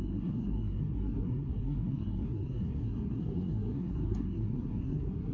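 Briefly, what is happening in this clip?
Cabin noise inside a jet airliner on landing: a steady low rumble of engines and airflow on final approach.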